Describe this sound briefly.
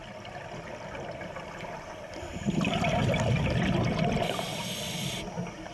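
Scuba diver breathing through a regulator underwater.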